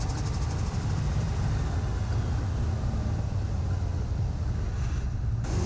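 Toyota Chaser's 1JZ-GTE turbocharged straight-six, with factory exhaust, running steadily while driving, heard from inside the cabin as a heavy low rumble mixed with road noise. Just after the start, a rapid flutter dies away. About five and a half seconds in, the sound changes abruptly.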